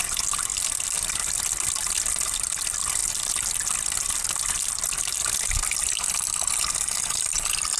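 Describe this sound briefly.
Spring water running steadily down a hollowed-out log channel and pouring from the log's end onto wet wooden boards, a continuous splashing trickle.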